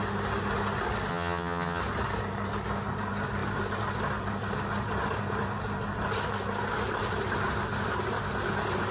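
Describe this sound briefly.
Cast-iron size-32 twin-belt electric meat grinder crushing fish heads and bones: a steady motor hum under continuous dense crunching and crackling as the bones are forced through the plate.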